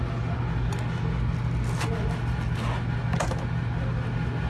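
A few sharp knocks, the loudest about three and a half seconds in, from a knife blade striking a plastic cutting board as a thick sandwich is cut in half, over a steady low hum.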